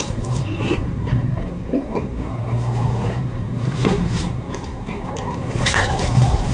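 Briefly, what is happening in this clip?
Close-up mouth sounds of a man biting into a piece of fried puri bread and chewing it with keema curry, with a few short sharp clicks. A steady low hum runs underneath.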